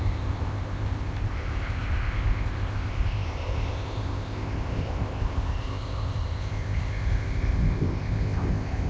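City road traffic noise with wind buffeting the microphone, the low rumble swelling about two-thirds of the way in and again near the end.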